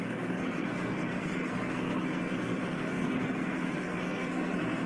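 A car ferry's engines running steadily, a low drone heard aboard the ship.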